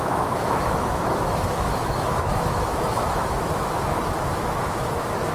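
Autobahn traffic heard from the woods: a steady, unbroken wash of tyre and engine noise with no single passing vehicle standing out.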